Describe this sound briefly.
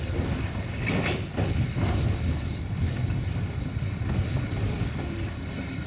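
Narrow-gauge railway carriage running behind a steam locomotive.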